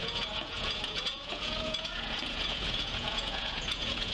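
Coffee pulper running steadily while pulping wet coffee cherries, giving a constant mechanical hum with a rattling clatter of beans.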